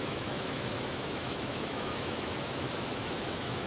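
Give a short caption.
Waterfall rushing.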